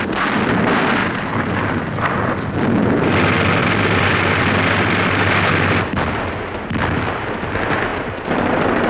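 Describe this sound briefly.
Battle sound: dense machine-gun and rifle fire crackling.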